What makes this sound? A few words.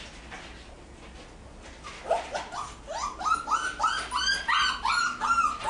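puppy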